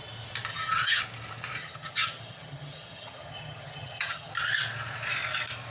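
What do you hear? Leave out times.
Metal spoon scraping and clinking against a stainless steel measuring cup and the bowl as thick mayonnaise is scooped out, in several separate short clinks and scrapes. A steady low hum runs underneath.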